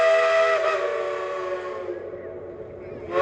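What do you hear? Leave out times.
Steam locomotive's multi-tone chime whistle.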